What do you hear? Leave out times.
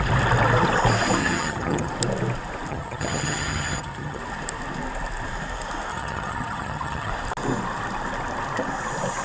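Scuba breathing through a regulator, heard underwater.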